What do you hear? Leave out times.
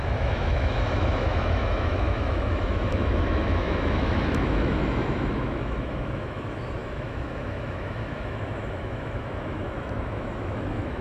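Jet airliner's engines passing close by.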